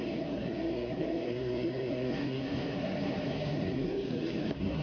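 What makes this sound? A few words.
race car engine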